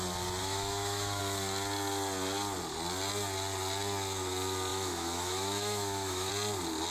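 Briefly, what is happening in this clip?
DLE-55 single-cylinder two-stroke petrol engine of a large radio-controlled Sbach 342 aerobatic plane, held at hovering throttle with small dips and rises in pitch as the plane is balanced on its propeller.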